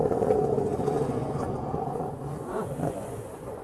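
Tuned 1200 engine of a stand-up jet ski revving, its pitch rising and falling as the craft spins through the water. It is loudest in the first two seconds and fades toward the end.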